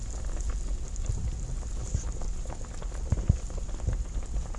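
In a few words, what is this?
boiling pot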